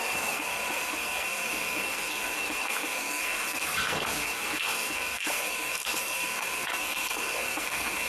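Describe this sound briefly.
A person chewing and biting fried chicken close to the microphone. It is quiet for most of the time, with a faint steady high whine underneath.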